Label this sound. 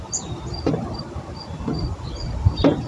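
footsteps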